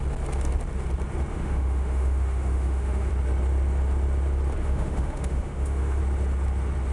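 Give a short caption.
Honda PCX160 scooter's single-cylinder four-stroke engine running under way.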